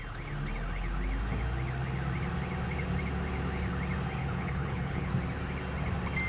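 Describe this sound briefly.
Diesel engine of heavy earthmoving machinery running under changing load.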